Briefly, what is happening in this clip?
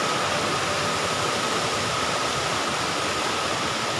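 Steady, even rushing hiss of water from the waterfall and stream.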